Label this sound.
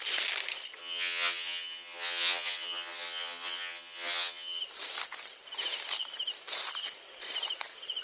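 footsteps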